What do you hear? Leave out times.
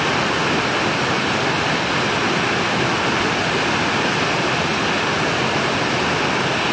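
Waterfall cascading over rock ledges into a pool: a steady, unbroken rush of falling water.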